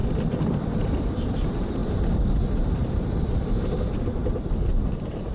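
Wind rushing over the microphone of a moving scooter, with road noise; a higher hiss drops away about four seconds in.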